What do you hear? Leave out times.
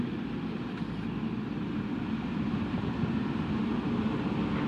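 JCB 3DX backhoe loader's diesel engine running steadily as the machine works across the dirt, growing gradually louder as it comes closer.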